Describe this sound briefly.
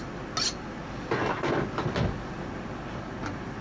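A knock.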